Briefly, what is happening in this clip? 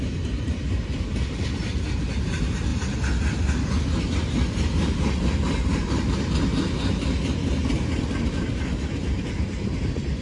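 CSX M363 freight train rolling past on the rails.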